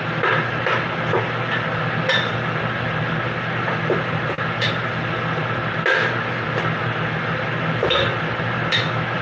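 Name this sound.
cooking utensil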